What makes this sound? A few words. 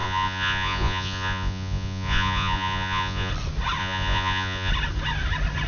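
wind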